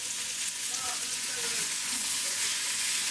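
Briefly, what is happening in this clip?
Thinly sliced beef sizzling in a small pan over a gas flame.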